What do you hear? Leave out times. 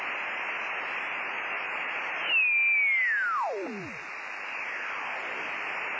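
Shortwave receiver hiss from a Kenwood HF transceiver as its dial is tuned upward across the 20 m amateur band. Station signals pass through as whistles that slide down in pitch.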